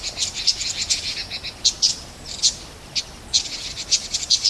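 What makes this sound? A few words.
songbird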